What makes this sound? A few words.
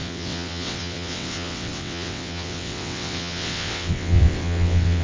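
birds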